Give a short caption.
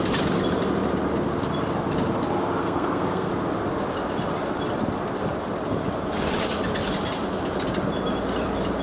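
Cabin sound of a New Flyer XN40 compressed-natural-gas city bus under way, heard from the rear seats.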